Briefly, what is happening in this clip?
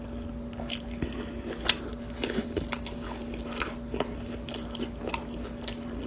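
Close-up mouth sounds of eating a soft flour-tortilla chicken taco: biting and chewing, with many irregular sharp smacks and clicks.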